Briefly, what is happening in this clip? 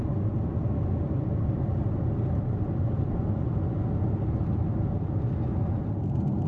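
Cabin noise aboard a Boeing 747-8i in flight: the steady rush of its four GEnx engines and the airflow, with a steady hum running through it.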